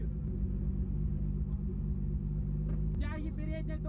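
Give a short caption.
Drift car engine heard from inside the cabin, its revs swinging up and down repeatedly through a drift run, with tyre squeal.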